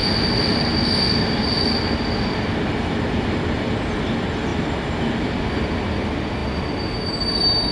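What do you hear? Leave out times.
Northern Ireland Railways 'Thumper' diesel-electric multiple unit running into a station on a curve.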